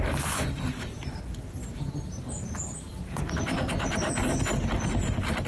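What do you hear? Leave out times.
A coin scraping the scratch-off coating from a lottery ticket in faint bouts of quick back-and-forth strokes, stopping briefly a few times.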